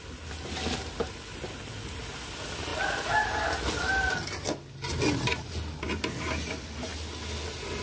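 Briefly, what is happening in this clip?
Leafy greens being stir-fried in a metal pan.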